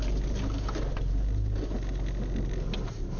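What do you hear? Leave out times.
Mercedes 230GE's four-cylinder petrol engine running at low speed off-road, heard from inside the cab, with frequent sharp knocks and rattles and branches brushing against the body.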